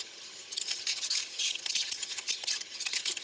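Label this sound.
paper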